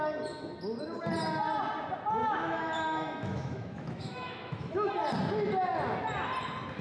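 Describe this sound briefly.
Basketball game sounds in a school gym: the ball bouncing on the hardwood floor, shoes squeaking, and players and spectators calling out, all echoing in the hall.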